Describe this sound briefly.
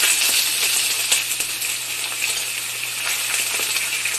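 Food sizzling in a hot frying pan.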